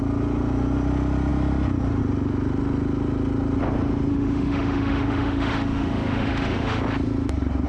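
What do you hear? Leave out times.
Motorcycle engine running as the bike pulls away and rides along the road, its note shifting several times with throttle and gear changes.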